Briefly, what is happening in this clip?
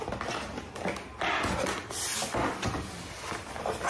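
Cardboard box being handled and pried open by hand: irregular taps, knocks and scrapes of the cardboard flaps.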